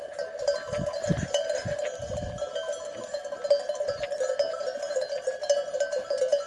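Many livestock bells on a grazing flock of sheep and goats clanking irregularly, their ringing tones overlapping continuously. A few low thuds come about a half to two and a half seconds in.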